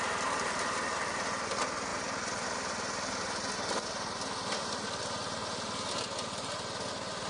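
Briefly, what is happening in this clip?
Small petrol engine of a homemade remote-control lawn mower running steadily as it mows through tall grass.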